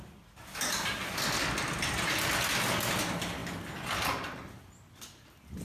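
Sectional garage door being opened, rumbling and rattling for about four seconds as it rolls up its tracks, followed by a short thump near the end.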